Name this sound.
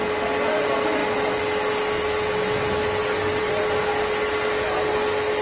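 pressure washer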